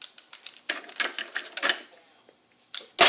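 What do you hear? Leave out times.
Plastic wrestling action figures clacking and knocking against each other and the toy ring as a tackle is acted out: a run of sharp clicks and taps.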